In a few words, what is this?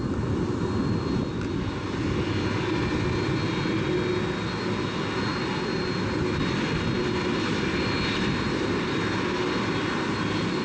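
jet engine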